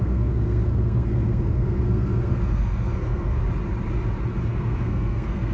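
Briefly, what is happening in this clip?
Road noise inside a car cruising on a highway: a steady low rumble of tyres and engine.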